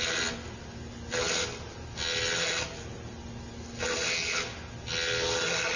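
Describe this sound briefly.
5-axis CNC spindle running a long end mill through a block of Japanese cedar, over a steady machine hum.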